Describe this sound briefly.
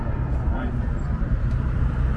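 Steady low rumble of a car running, heard from inside the cabin, with faint voices in the background.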